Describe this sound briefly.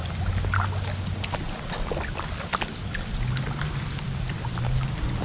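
Creek water lapping and trickling around an inflatable kayak as it drifts on a fast current, with many scattered small drips and ticks over a low rumble. A steady thin high-pitched whine runs throughout.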